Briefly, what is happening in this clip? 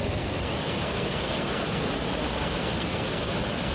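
Waterfall pouring into a pool: a steady rush of falling water.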